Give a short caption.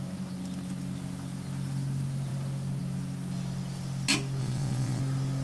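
A steady low machine hum.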